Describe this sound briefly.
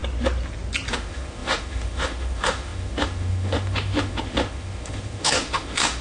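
Close-miked crunching and chewing of shredded green papaya salad eaten by hand: steady crisp bites and wet chewing.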